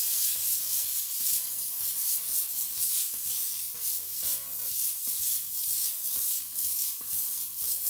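Chopped bell peppers sizzling and frying in a wok over a gas flame, tossed again and again, with a steady hiss broken by repeated short scrapes and rattles.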